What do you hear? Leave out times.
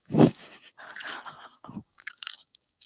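Close-miked eating of crispy fried catfish.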